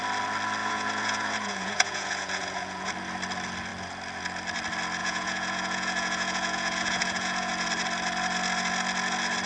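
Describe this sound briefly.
A tour boat's engine running steadily.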